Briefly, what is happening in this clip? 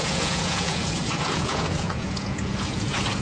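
Water sloshing and splashing in a plastic tub as fish are handled by hand, with a few short sharp splashes or knocks.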